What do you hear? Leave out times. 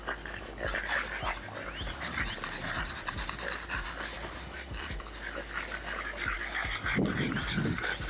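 French bulldogs panting and snuffling while moving about close by.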